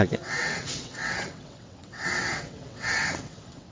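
A bird calling outdoors: four short calls, the last two louder.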